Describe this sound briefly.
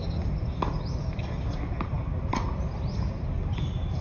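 Tennis ball struck by rackets and bouncing on the court during a rally.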